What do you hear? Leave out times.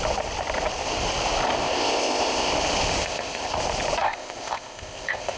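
Wind buffeting a camera microphone over the rush and splash of water along a sailboat's hull as it sails heeled. The noise surges and drops unevenly, with several brief sudden lulls.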